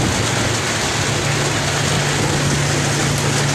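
Steady, even background noise with a constant low hum beneath it; no separate knocks or rustles stand out.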